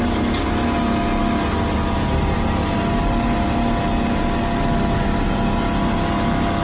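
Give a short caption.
Vehicle engine running steadily while driving along a rough unpaved haul road, heard from inside the vehicle.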